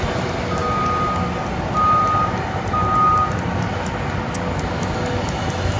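Backup alarm of a Bobcat skid-steer loader beeping three times, about a second apart, as it reverses, over the low steady running of its engine.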